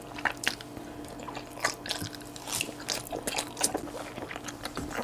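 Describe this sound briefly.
Close-miked eating of chewy wide Chinese glass noodles: wet slurps, chewing and many sharp mouth clicks and smacks throughout, over a faint steady hum.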